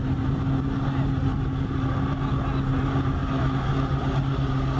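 A motorboat engine running steadily at an even pitch.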